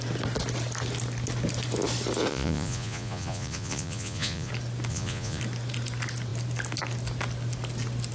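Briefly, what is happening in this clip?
Kittens eating wet cat food from bowls.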